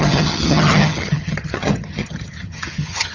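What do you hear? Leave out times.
Foil sandwich wrapper crinkling and rustling faintly as it is handled and unwrapped, with small irregular crackles.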